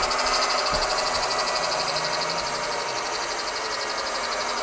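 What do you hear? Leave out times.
Electric round-knife cloth cutter running steadily, its spinning blade cutting through layered fabric: a constant motor hum with a hiss, the hum's pitch shifting slightly as the load changes.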